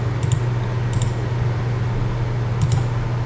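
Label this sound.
computer mouse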